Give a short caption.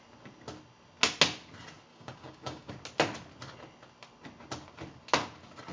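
Vinyl soffit panels clacking as they are pried with a siding tool and pushed up until the lip snaps into place: a run of sharp plastic clicks.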